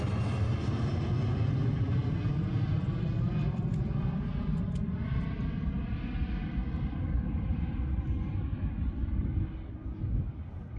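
Twin rear-engined regional jet passing overhead and climbing away: a loud, steady jet engine roar that fades near the end.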